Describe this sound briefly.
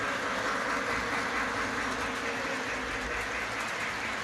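Model electric trains running on three-rail track: a steady whir and rumble of wheels and motors.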